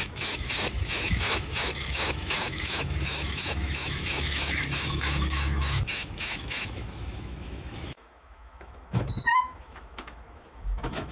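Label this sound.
spray can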